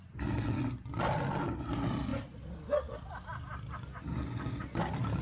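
Recorded tiger roars, in two long, rough, loud bouts with a quieter lull between them. The roar is a fake tiger's, not a real animal's.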